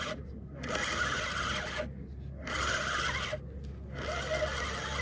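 Penn spinning reel being cranked under load from a hooked fish, its gears whirring in spells of about a second with short pauses between them, as the line is regained.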